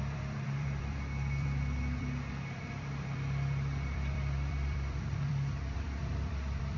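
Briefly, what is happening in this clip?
A steady low mechanical hum, with scattered voices from a crowd.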